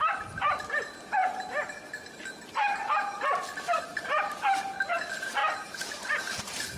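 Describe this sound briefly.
A pack of hunting dogs baying during a wild boar drive: many short, pitched calls from several dogs overlap and repeat without a break, the sign of the hounds on a boar's scent or chasing it through the cover.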